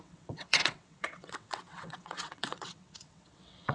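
Irregular light clicks and crinkles from vegetables and parchment paper being handled: scattered sharp ticks with no steady rhythm.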